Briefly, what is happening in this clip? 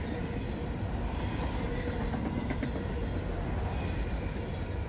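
Autorack freight cars of a long train rolling past close by, a steady rumble of steel wheels on rail with clickety-clack.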